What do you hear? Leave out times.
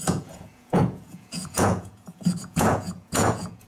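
Hammer blows on a stuck part of a ride-on lawn mower's rear axle (transaxle), knocking it to drive it out: about eight sharp, irregularly spaced strikes.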